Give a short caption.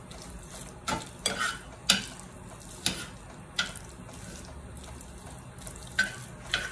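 Chopsticks stirring moist shredded coconut in a metal saucepan, with irregular light clicks and taps against the pan.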